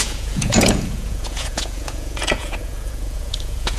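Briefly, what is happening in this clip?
Handling noise as a plastic bucket is filled with resin and carried: scattered clicks and clunks over a steady low hum.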